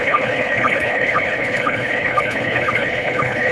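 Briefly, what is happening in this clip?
Slow-scan TV signal from the International Space Station received on 2 m FM.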